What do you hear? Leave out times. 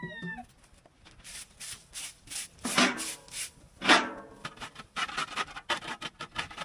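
Scraping and sweeping strokes on a dirt yard strewn with straw, a broom and a hand scraper working the ground in quick irregular strokes.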